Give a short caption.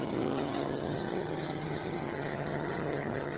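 Dirt bike engines revving up and down as the bikes race around the course, their pitch rising and falling.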